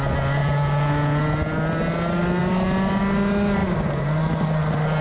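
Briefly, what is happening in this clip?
Rotax Max Senior 125cc two-stroke single-cylinder kart engine at racing pace, heard from on board.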